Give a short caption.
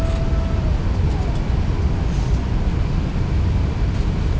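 Steady cabin noise inside an Airbus A350 in flight with its landing gear extended: a low, even rumble of airflow and engines.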